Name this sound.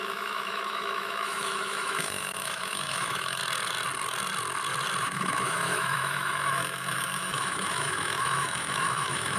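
cutting machine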